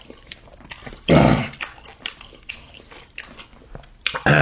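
A man chewing and biting chicken wings close to the microphone: a run of small wet mouth clicks and smacks. His voice breaks in briefly about one and a half seconds in and again near the end.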